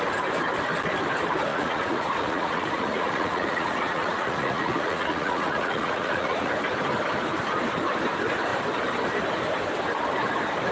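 Power looms weaving patterned fabric: a dense, steady mechanical clatter from many looms running at once in the shed.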